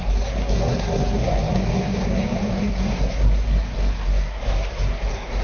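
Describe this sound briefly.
Ford Mustang Shelby GT500 'Eleanor' V8 engine revving hard as the car spins its rear tyres in doughnuts, with tyre squeal.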